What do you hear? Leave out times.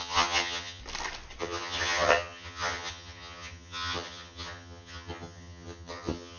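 Crinkly plastic shrink wrap being torn off sealed trading-card boxes and crumpled, with cardboard boxes being handled and a box lid opened.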